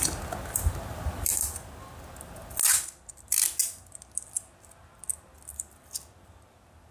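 Hard plastic gashapon capsule being handled and twisted: a run of sharp plastic clicks and scrapes, the loudest a snap about two and a half seconds in, then a few light ticks that die away.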